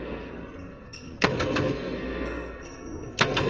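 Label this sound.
submachine gun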